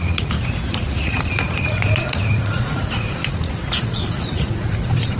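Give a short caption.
Several cats biting and chewing at a raw chicken carcass, with sharp clicks of teeth on meat and bone here and there over a low steady hum. Faint animal calls come in behind.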